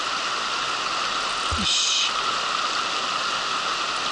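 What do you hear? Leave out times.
Mountain stream water running over rocks in a steady rush.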